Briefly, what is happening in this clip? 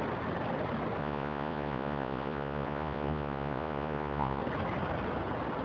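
Tennis ball struck by rackets on a clay court.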